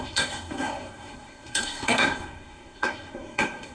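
Metal spatula stirring a watery fish and bean curry in a metal karahi, clinking against the pan about five times with short metallic rings and scraping between.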